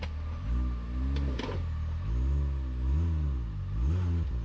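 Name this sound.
UTV engine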